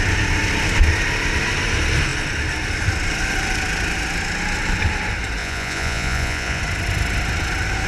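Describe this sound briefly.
Go-kart engine running flat out on a lap, heard from on board, its pitch rising and falling as the kart brakes and accelerates through the corners over a low rumble.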